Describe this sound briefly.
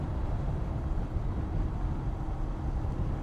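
Steady rush of wind and motorcycle engine and road noise while riding at speed, the wind heavy on a helmet-mounted camera's microphone.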